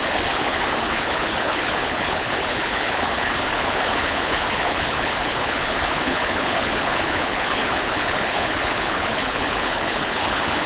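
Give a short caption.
Steady rain falling on trees and banana leaves: an even, unbroken hiss.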